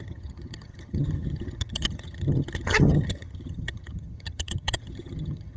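Screwdriver tightening the small screws of a control horn into its nylon backplate on a model plane's elevator: faint scattered clicks and handling noise as the screws are turned a little at a time.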